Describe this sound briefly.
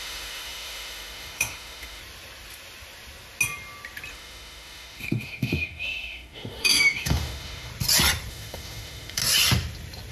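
A metal ladle clinking against a wok and a bowl while sticky rice is worked in the wok.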